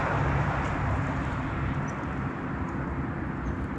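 Steady low outdoor background rumble with a hiss above it, even throughout with no distinct events.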